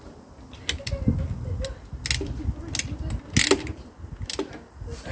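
Wrench tightening the mounting nuts of a forklift engine's belt-driven air compressor, locking in the freshly tensioned drive belt: a series of irregular metal clicks and knocks.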